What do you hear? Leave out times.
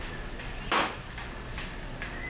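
Shopping cart rolling and rattling steadily as it is pushed.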